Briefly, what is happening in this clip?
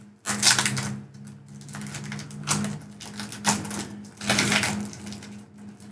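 A foil booster-pack wrapper crinkling and rustling in the hands as a Pokémon TCG booster pack is handled, in a series of short, sharp bursts.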